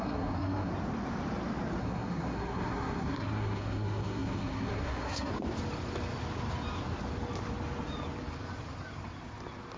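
Steady low vehicle engine hum with outdoor noise and wind on the microphone. One sharp click comes about five and a half seconds in.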